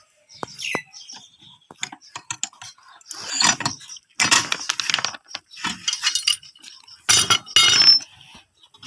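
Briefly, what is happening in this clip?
Wrench and pliers clinking and scraping against the metal fittings of a hand water pump in irregular bursts of metal-on-metal knocks and rasps, as an old nut that keeps spinning is worked loose.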